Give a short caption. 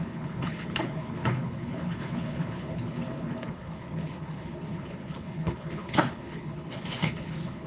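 Kitchen knife chopping cabbage on a plastic cutting board: a dozen or so sharp, irregular knocks of the blade on the board, some in quick pairs, over a steady low hum.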